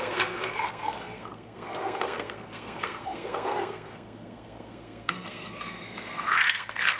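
Metal spoon stirring thick pumpkin soup in an enamelled cast-iron pot, scraping against the pan in irregular strokes.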